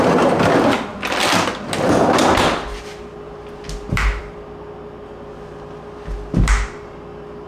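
Bottom freezer drawer of a stainless French-door refrigerator slides and shuts as a pint container goes in, then two sharp finger snaps about two and a half seconds apart over a faint steady hum.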